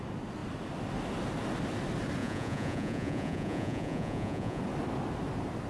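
Sea waves washing in: a steady rushing noise that swells about a second in and eases off near the end.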